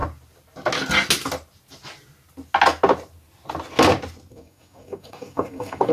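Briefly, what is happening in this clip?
Screwdriver and hands working on a plastic box fan's housing.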